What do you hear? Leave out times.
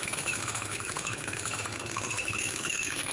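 Long chain of small shot glasses filled with coloured water toppling one into the next: a rapid, continuous clinking of glass on glass. A steady high-pitched tone runs underneath.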